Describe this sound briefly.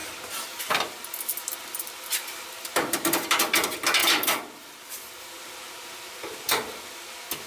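A thin steel repair panel rattling and scraping in bursts as it is pushed and test-fitted by hand into the rusted lower A-pillar, over a steady background hum.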